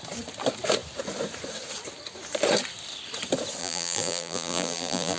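Plastic wrapping on a grass trimmer's boom shaft rustling and crinkling as it is handled and pulled open, with scattered short scrapes and light taps.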